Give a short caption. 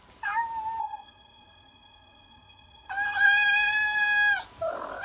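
Domestic cat meowing.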